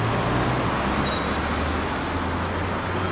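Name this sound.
traffic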